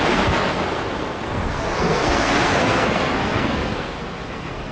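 Small sea waves breaking and washing over a rocky, pebbly shoreline, swelling twice and easing off near the end, with wind buffeting the microphone.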